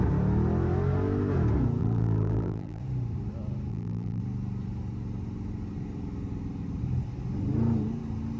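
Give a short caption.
Dodge Charger Scat Pack's 392 (6.4-litre) HEMI V8, heard from inside the cabin.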